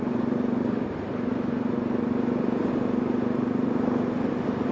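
Motorcycle engine running steadily at cruising speed, with wind rush over the rider's microphone. The engine note eases off briefly about a second in, then holds steady again.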